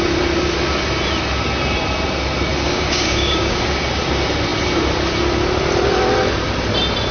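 Airbus A320 jet engines running at low thrust as the airliner taxis and turns on the runway: a steady rumble with an engine whine that rises slightly about four and a half to five and a half seconds in. A brief sharp click about two and a half seconds in.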